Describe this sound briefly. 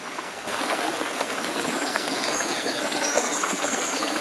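Shallow forest stream babbling and trickling over rocks and stones.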